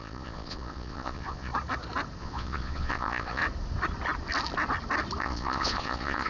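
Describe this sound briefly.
A flock of mallards quacking.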